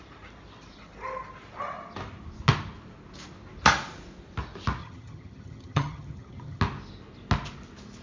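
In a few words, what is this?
basketball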